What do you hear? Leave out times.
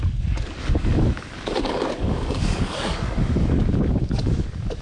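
Wind buffeting the camera microphone, a gusty low rumble, with rustling and a few light knocks of gear being handled on the ice.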